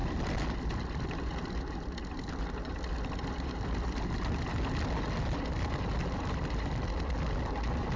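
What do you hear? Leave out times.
Steady rush of wind on the microphone and rumble of hard wheels rolling on asphalt, from an engineless gravity racer coasting downhill at speed.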